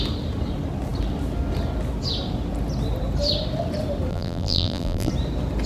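A songbird repeating a short, high, falling chirp about once a second, with a lower arching call recurring underneath now and then.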